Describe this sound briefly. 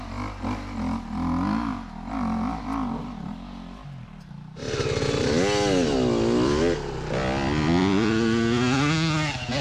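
Off-road dirt bike engines running hard on steep forest-trail riding.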